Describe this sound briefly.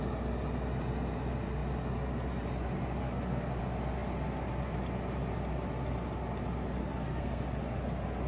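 Fendt 412 tractor's diesel engine running steadily under load while a Claas Rollant 255 round baler works behind it, its pickup and bale chamber turning as it gathers hay windrows into a round bale.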